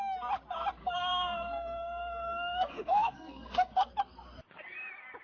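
A person screaming: one long, steady, high-pitched scream held for nearly two seconds, with shorter cries and yelps before and after it. The sound cuts off suddenly near the end.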